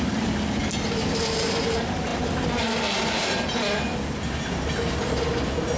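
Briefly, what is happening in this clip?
Slow freight train of flatcars loaded with wooden sleepers rolling past.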